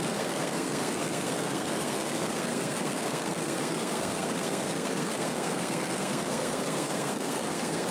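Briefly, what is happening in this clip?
Steady noise of a Piper PA-32 single-engine propeller plane in its climb after takeoff: engine and propeller drone mixed with rushing air, heard from a camera mounted outside under the wing.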